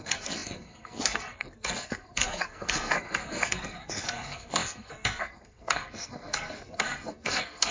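A pug's paws scraping and tapping on a wooden tabletop, faint and irregular.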